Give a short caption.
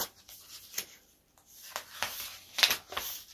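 Pages of a paperback picture book being turned and handled.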